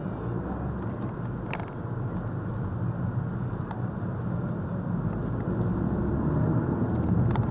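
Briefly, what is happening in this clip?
A car's engine and road noise heard from inside the cabin, growing steadily louder as the car pulls away from a standstill and picks up speed.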